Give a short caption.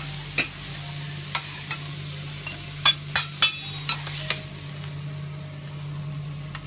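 Food sizzling on a teppanyaki iron griddle, with many sharp clicks and scrapes of metal spatulas against the griddle and plates over a steady low hum.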